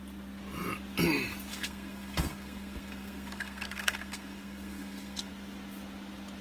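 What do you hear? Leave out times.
A steady low hum.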